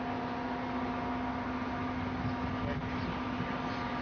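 Amtrak Genesis diesel locomotive approaching, its engine making a steady hum over a low rumble.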